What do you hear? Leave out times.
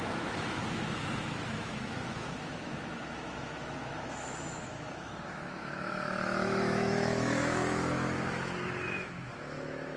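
Road traffic at a bend.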